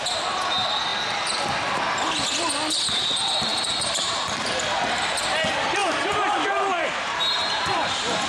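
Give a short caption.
Indoor basketball game sounds: a basketball bouncing and sneakers squeaking on the court, with high squeaks recurring throughout. Many indistinct voices of players and onlookers echo in a large hall.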